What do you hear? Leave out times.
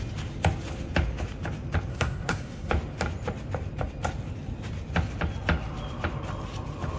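Light, irregular taps and paper rustling as a paper towel is dabbed over sausages on a plastic cutting board to blot off the water from thawing.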